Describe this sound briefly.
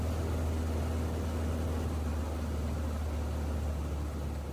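Kitfox light aircraft's engine and propeller heard from inside the cockpit.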